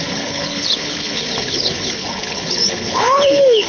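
Small birds chirping throughout. About three seconds in comes one louder cry, lasting under a second, whose pitch rises and then falls.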